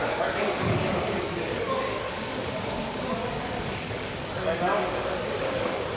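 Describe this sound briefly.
Many voices chattering in an echoing gymnasium, with a basketball bouncing on the hardwood floor now and then and a few short high squeaks.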